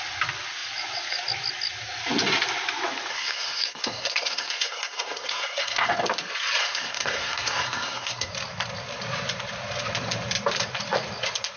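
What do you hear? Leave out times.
Firewood burning in a wood-fired train kiln, crackling with dense, irregular pops.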